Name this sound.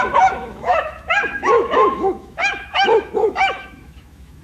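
dog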